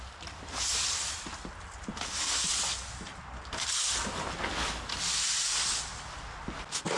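Broom sweeping a sandy path in slow swishing strokes about every one and a half seconds, with a louder scrape near the end.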